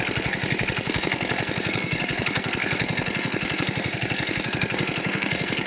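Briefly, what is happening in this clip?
A small engine running steadily, its firing an even, fast beat that does not change in speed or loudness.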